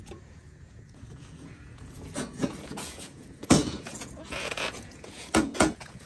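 Metal tongs clanking against stones and a metal stove as hot stones for khorkhog are handled. The clanks and knocks are scattered, and the loudest comes a little before three and a half seconds in.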